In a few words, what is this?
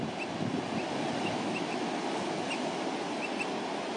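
oystercatcher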